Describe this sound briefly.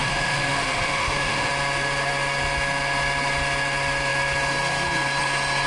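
Small DC fan in a homemade rechargeable fan-and-speaker box running steadily, a constant motor whine and hum.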